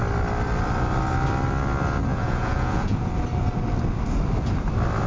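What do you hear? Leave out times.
Yamaha R15's single-cylinder engine heard from the rider's seat as the bike pulls away.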